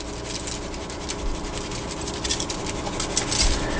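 Garlic salt shaken from a plastic shaker onto catfish fillets in a foil-lined tray: a light patter of quick, faint ticks that grows busier in the second half, over a faint steady hum.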